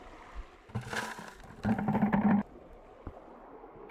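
Water sloshing and splashing as gold-sluice mats are pulled out and rinsed into a bucket during a sluice cleanout, with a short low hum just after the middle.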